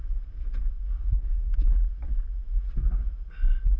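Wind rumbling on the microphone, with a series of sharp wooden knocks and bumps as heavy framing lumber is shifted against the roof rafters; the loudest knock comes about a second in.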